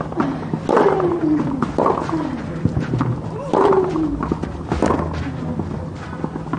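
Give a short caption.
Tennis rally on a clay court.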